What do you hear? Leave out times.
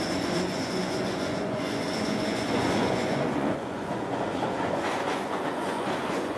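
London Underground S stock and C stock trains running past at platform level: a loud rumble of wheels on rail, clattering over rail joints.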